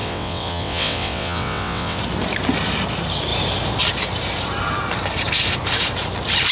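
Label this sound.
bird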